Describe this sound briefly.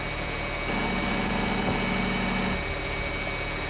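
A steady mechanical hum with hiss.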